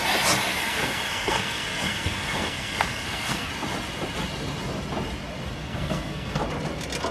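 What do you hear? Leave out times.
LMS Jubilee class three-cylinder 4-6-0 steam locomotive pulling away slowly with a steady hiss of steam.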